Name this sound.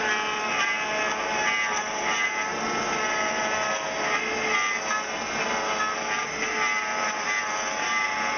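router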